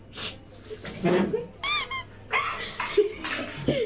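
A dog gives a short, high-pitched whine in two quick notes about two seconds in, the loudest sound here, with brief voices around it.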